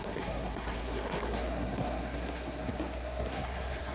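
Hoofbeats of a pony cantering on the sand footing of a show-jumping arena, heard as a string of short muffled thuds, with people talking in the background.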